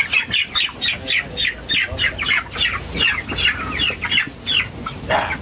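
A pen of young white broiler chickens peeping: a steady run of short, high, falling cheeps, several a second. One louder, lower call comes near the end.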